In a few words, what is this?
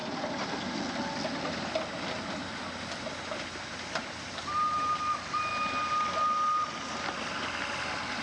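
whistle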